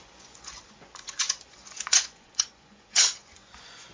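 Smith & Wesson Model 915 9 mm pistol being cleared by hand: the magazine is taken out and the action worked, giving several sharp metallic clicks spaced irregularly.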